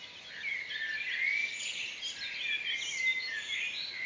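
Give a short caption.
Birds chirping and singing, many short overlapping calls and quick whistled glides in a continuous chorus.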